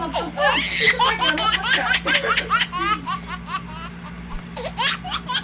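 Loud, hearty laughter in quick repeated bursts, with a steady low hum underneath.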